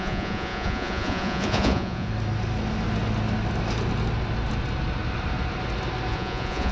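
Rollback tow truck's engine running steadily with a droning hum while the winch pulls the wrecked box truck up the tilted bed; a brief loud noise about one and a half seconds in.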